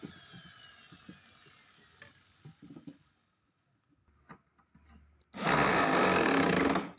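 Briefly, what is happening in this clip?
Corded electric drill driving screws into a wooden box.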